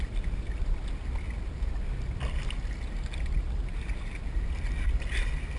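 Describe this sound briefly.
Sea kayak gliding through calm water.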